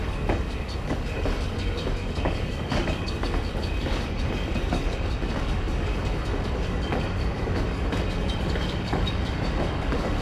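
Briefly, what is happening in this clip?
Escanaba & Lake Superior passenger train rolling past close by, its wheels clicking over the rail joints.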